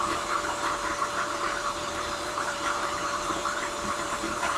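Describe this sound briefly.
A drill press spinning a sanding drum, its motor running with a steady hum, while a wooden tobacco-pipe blank is pressed against the drum and sanded, giving a continuous rough rasp.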